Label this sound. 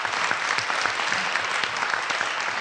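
applause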